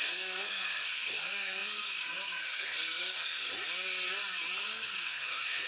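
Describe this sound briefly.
Two-stroke chainsaw cutting through spruce wood.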